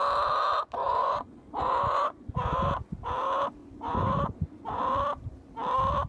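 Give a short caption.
Barred Rock hen calling loudly and insistently.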